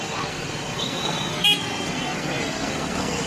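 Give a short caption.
Busy street traffic, with vehicles running by and several short horn honks.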